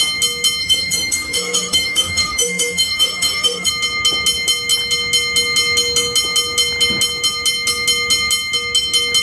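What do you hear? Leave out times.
Railroad crossing signal bell ringing continuously in rapid, even strokes, with its bright metallic tones hanging between strikes.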